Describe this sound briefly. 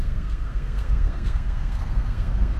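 Road traffic on a slushy winter street.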